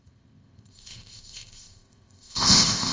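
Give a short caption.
Candy-coated chocolate buttons clattering and clicking against each other and a plate as hands stir, scoop and drop them.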